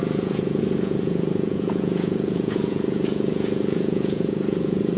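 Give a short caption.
A steady low mechanical drone, like an engine running, holds at an even level throughout.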